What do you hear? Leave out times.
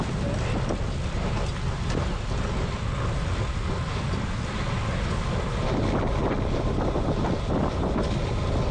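Wind buffeting the microphone of a camera on a moving road bicycle: a steady low rushing noise that goes on without a break.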